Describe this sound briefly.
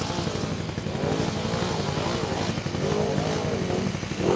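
ATV engine revving up and down as the quad drives through deep creek water.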